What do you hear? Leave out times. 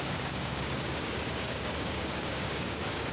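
Steady rushing of water from nearby waterfall cascades, an even hiss.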